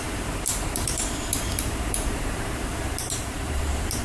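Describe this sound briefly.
Computer mouse clicking: a dozen or so short, sharp clicks at irregular spacing, some in quick pairs, as an axis is clicked again and again without the selection taking.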